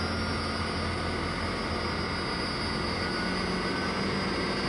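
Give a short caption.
Old microwave fan driven by a half-horsepower three-phase motor on a frequency inverter, blowing air up the levitation tube.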